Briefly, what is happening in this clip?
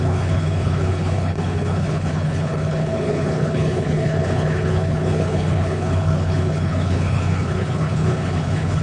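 Tractor engine running steadily under load, heard from inside the cab, with a Knight 8124 manure spreader running behind it and throwing out manure.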